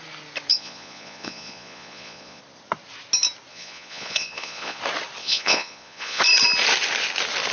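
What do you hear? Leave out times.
Metal clinking and knocking: a run of sharp knocks, several with a short bright ring.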